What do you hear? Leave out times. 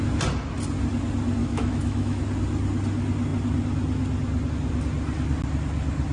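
V8 engine of a 1970 Dodge D-series pickup truck running steadily.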